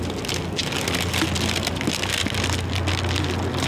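A crowd standing and shifting about: scattered footsteps, small clicks and crinkling rustles, over a low steady hum.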